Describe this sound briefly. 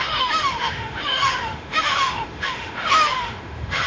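A flock of birds calling as they circle overhead.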